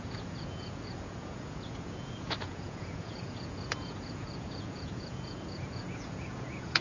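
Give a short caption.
Kastking Royale Legend II BFS baitcasting reel cranked steadily to retrieve a lure.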